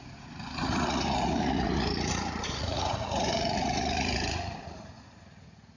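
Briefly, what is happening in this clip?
Go-kart engine running as the kart laps the track.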